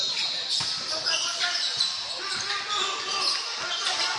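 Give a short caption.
Basketball game sounds in an echoing gym: a ball dribbling on a hardwood court, players' and spectators' voices, and several short high-pitched squeals through the play.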